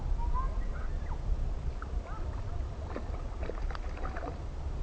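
River water flowing and gurgling around a wading angler: a steady low rumble with many short, scattered chirpy gurgles.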